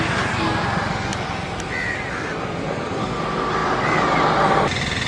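Birds calling, a few short calls standing out over steady background noise.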